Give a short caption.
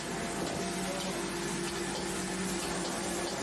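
Water on the boil for blanching greens: a steady bubbling hiss with a low, even hum underneath.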